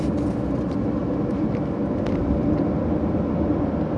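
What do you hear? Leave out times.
Car interior noise while driving: engine and road noise heard from inside the cabin, a steady hum.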